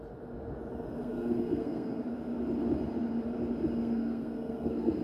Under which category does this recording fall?
Soundscapes > Urban